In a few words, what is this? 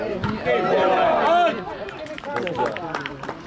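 shouting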